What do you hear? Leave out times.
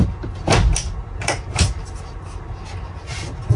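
Irregular knocks, taps and clatter of a ceiling trim strip being handled and pressed into place inside a van's interior.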